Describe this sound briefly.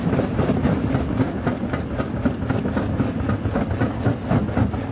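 Stone jaw crusher running, with rocks knocking and clattering between its jaws as they are crushed over a steady machine rumble.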